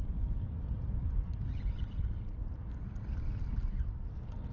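Wind buffeting the microphone and water lapping against a kayak's hull, a steady low rumble, with scattered faint clicks.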